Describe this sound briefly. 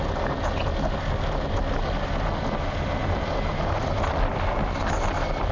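Motorcycle engine running steadily while under way, with an even rushing noise of wind and road over it.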